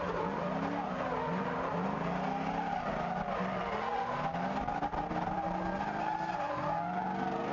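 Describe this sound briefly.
Drift car engines revving, the engine note climbing and falling again and again through a close tandem slide, with tyres squealing. It is heard from inside the chase car's cabin.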